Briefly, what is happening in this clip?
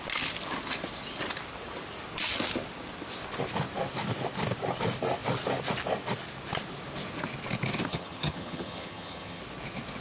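Knife shaving curls of wood from a branch to make feather sticks.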